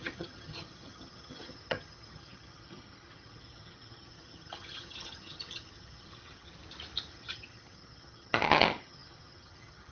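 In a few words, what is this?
pouring water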